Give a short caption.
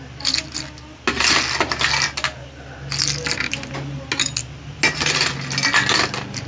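A metal spoon scraping and clinking in a stainless steel bowl while boiled clams in their shells are scooped out, the shells clattering against the metal in irregular bursts of clicks.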